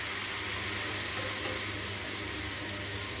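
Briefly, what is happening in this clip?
A hot oil tadka of whole spices and chilli, turmeric and coriander powders in a steel kadhai sizzling hard as soaked tamarind and its water are poured in from a steel mug. It makes a steady hiss that slowly dies down.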